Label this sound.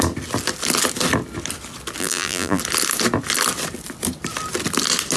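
slime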